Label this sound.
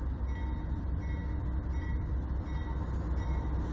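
diesel locomotive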